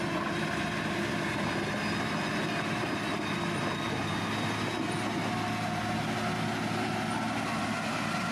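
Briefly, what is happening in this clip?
Motor grader's diesel engine running steadily under working load.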